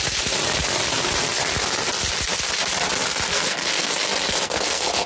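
A long string of firecrackers going off on the road, a rapid, unbroken crackle of many small bangs.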